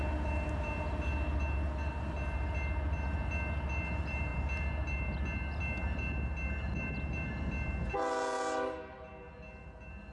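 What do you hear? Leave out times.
Diesel locomotive rumble from passing and approaching freight trains.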